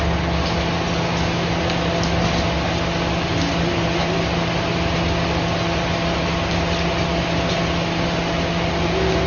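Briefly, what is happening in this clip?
Steady heavy rain pattering on wet paving and leaves, with a steady machine hum underneath.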